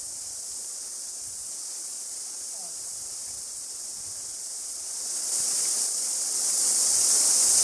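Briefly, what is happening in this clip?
Steady high-pitched chorus of cicadas from the bush, with the rush of the river beneath it.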